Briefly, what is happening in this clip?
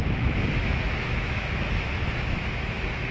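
Steady wind rushing on the microphone over the sea, with a low engine drone from a ship underneath.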